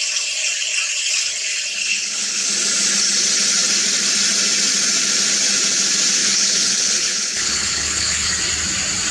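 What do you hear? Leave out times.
Outdoor nature ambience: a steady high-pitched hiss with rhythmic pulsing chirps.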